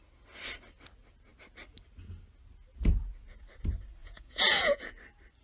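A person's stifled, breathy laughter in short bursts, with two low thumps a little past halfway.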